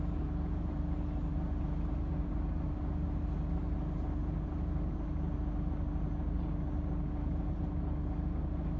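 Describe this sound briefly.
Scania DC9 diesel engine of a Scania N94UD double-decker bus running at a steady idle, heard inside the passenger saloon as an unchanging low hum with a steady droning tone.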